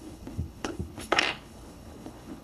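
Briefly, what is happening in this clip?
Small hard plastic parts of an action figure clicking and rubbing as a swap-out hand is worked onto its wrist peg, close to the microphone.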